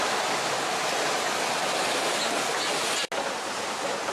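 Steady rush of waves and sea water, without any pitched engine or voice, broken by a split-second dropout about three seconds in.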